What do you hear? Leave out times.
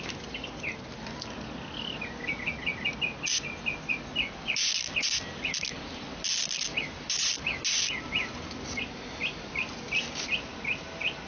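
High-pitched steady whine from the Hotpoint 14S202 black-and-white TV's flyback transformer and horizontal output circuit, the sign that the horizontal stage is running and making high voltage.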